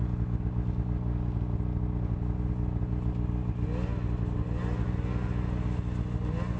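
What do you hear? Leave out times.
A snowmobile engine running steadily close by.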